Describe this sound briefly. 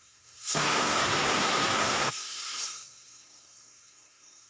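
Aluminium pressure cooker's weighted whistle blowing off steam.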